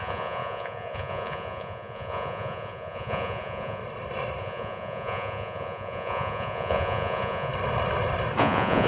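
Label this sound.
demolition explosion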